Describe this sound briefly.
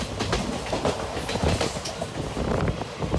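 Passenger train running, its wheels clattering over rail joints.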